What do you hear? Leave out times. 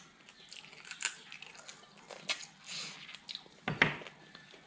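Close-up eating sounds: a person biting and chewing chicken.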